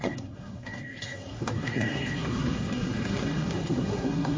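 A Class 221 Voyager train door's alarm beeping three times, about a second apart, with clicks, as the lit Open button is pressed. The power door then opens, letting in louder platform noise and a steady low hum.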